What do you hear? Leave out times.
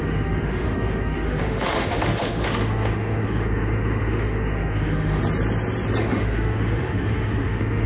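JCB 8026 CTS mini excavator's diesel engine running steadily while its hydraulic boom and bucket are worked.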